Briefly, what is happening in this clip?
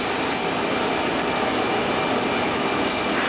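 Square-bottom paper shopping bag making machine running: a steady, loud mechanical clatter of its conveyors, rollers and folding stations, with a few sharp clicks scattered through it.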